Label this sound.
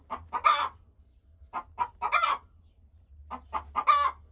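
chicken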